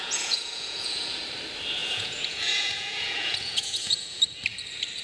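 Basketball being dribbled on a hardwood gym court, with a quick run of sharp bounces about four seconds in, amid high squeaks of sneakers and players' shouts echoing in a large hall.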